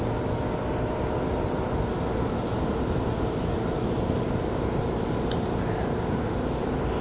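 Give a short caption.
Steady hiss and low hum of a small audio cassette recording's background noise.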